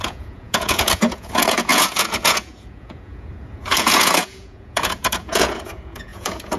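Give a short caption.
Plastic toy ambulances being handled in a cardboard box: a run of irregular clicks and knocks.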